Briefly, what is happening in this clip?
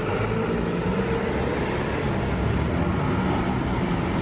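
Diesel city buses running and pulling away along a wet street, a deep engine hum mixed with the hiss of tyres on the rain-soaked road.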